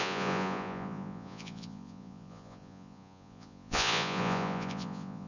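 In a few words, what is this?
revolver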